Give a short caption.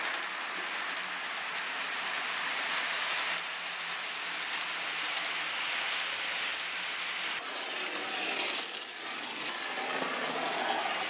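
HO scale model trains running on a layout.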